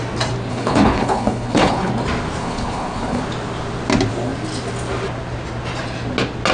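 Scattered sharp knocks and clatters of dishes and containers being handled, loudest about a second and one and a half seconds in, with a quick run of knocks near the end. A steady low hum runs underneath.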